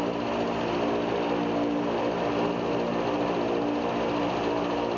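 Il-14's left Shvetsov ASh-82T fourteen-cylinder radial piston engine and propeller running steadily during a ground run-up, heard from inside the cockpit.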